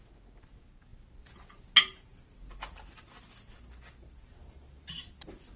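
Knife and fork clinking and scraping quietly on a china dinner plate as food is cut, with one sharp clink about two seconds in and a few lighter clinks later on.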